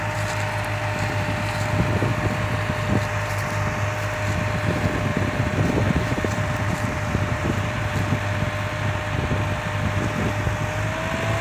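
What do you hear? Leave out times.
Two tractor diesel engines, a New Holland 3630 and a Swaraj 960 FE, running steadily under load as they pull a heavily loaded sugarcane trolley out of the field.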